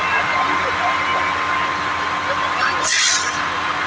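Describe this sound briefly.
High-pressure fire hose jet rushing steadily over a low, steady machine hum from the pump engine.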